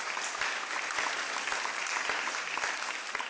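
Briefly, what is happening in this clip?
Audience applauding.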